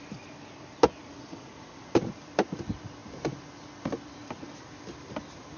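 Seven or so light, irregular knocks and taps, the sharpest about a second in, over a faint steady buzz.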